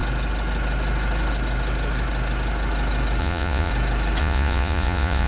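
Automatic tyre inflator running with its air chuck on a light-truck tyre valve: a steady hiss over a low mechanical hum.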